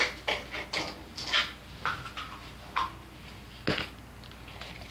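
Light taps and clicks of small plastic Play-Doh tubs and dough being handled, with one sharp click about four seconds in.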